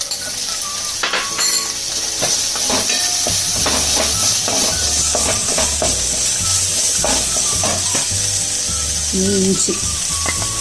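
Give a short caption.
Sliced onions sizzling in hot vanaspati (Dalda) in a steel kadai, stirred with a flat spatula that scrapes and clicks against the pan.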